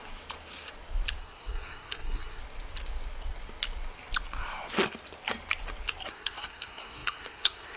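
Close-miked eating: chewing a mouthful of stir-fried chicken, with many small sharp clicks of chopsticks against the pan and dishes and a louder mouth sound about four and a half seconds in.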